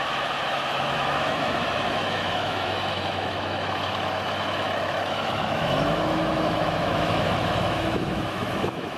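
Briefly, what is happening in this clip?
John Deere tractor's diesel engine running steadily while working a rear-mounted snowblower that throws snow.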